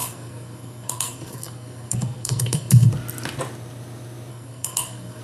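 Scattered keystrokes on a computer keyboard: single taps with a short burst of clicks and a soft low thump in the middle, over a faint steady hum.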